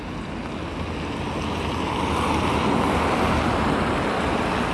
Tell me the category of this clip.
Soundscapes > Urban